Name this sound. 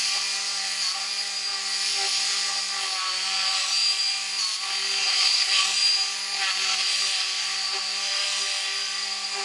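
power tool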